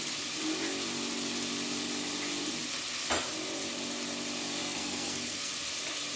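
Beef chunks sizzling steadily in hot oil in a pot, being seared brown to seal the outside. A low hum comes and goes under the sizzle, and there is one sharp click a little over three seconds in.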